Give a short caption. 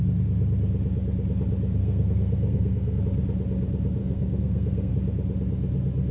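A car engine running at idle with a steady low rumble that shifts in pitch and level a couple of times.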